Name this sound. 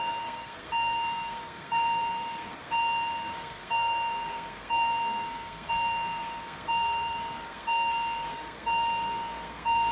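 level crossing bell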